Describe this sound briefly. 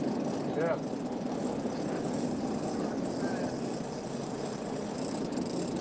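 Steady rumble of a sportfishing boat's engines under way, with wind and water noise on deck.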